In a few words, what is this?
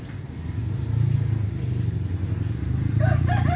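rooster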